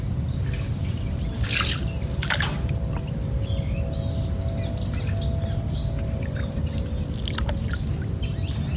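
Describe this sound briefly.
Birds calling.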